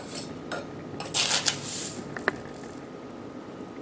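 Metal spoon scooping sand from a jar and tipping it into a small glass globe: short hissing scrapes of sand, the loudest about one and a half seconds in, and a single sharp clink of the spoon against glass about halfway through.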